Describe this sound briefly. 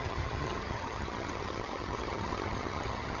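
Fast, shallow river current rushing steadily over riffles.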